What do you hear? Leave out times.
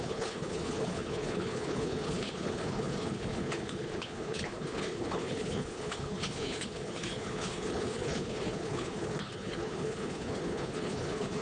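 Metal spatula scraping and clanking against a steel wok in irregular knocks while noodles are stir-fried, over a steady noise of the gas burner and frying.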